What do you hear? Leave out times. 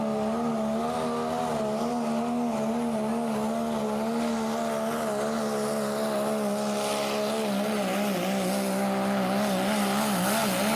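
Turbo-diesel pickup truck engine running flat out under load while pulling a weight-transfer sled, with a steady high-pitched note.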